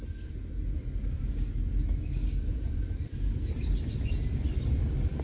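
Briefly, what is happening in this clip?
Low, uneven rumble of a Honda sedan driving slowly, heard inside the cabin: tyre and road noise from a rough lane with the engine's hum beneath it.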